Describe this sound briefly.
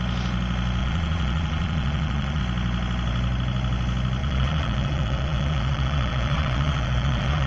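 Kubota L3750 tractor's diesel engine running steadily under load while pushing loose hay with a front-loader hay sweep.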